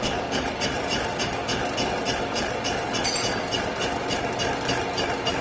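Belt-driven heavy-duty metal lathe running, its four-jaw chuck spinning a steel shaft, with a steady machine hum and a regular clacking about four times a second.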